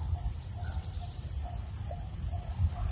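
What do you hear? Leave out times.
Chorus of insects trilling.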